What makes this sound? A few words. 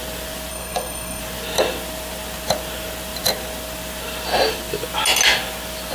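metal tool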